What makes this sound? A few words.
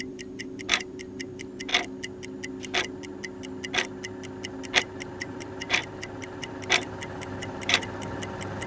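clock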